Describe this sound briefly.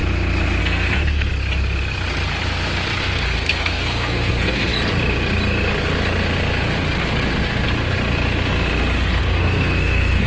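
UAZ-469 off-roader's engine running steadily under load as it fords a river, with water churning and splashing against the front of the vehicle. A thin high whine comes and goes during the first two-thirds.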